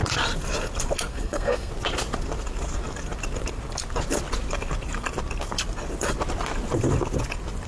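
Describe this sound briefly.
Close-miked eating sounds: irregular crackles and clicks as shrimp shells are peeled and the meat is bitten and chewed, with wet mouth sounds.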